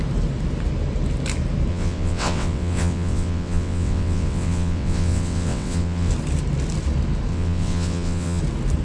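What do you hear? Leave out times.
Clear cellophane shrink-wrap crinkling as it is peeled off a boxed card deck and crumpled in the hand.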